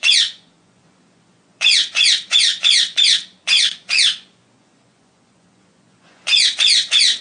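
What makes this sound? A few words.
parakeet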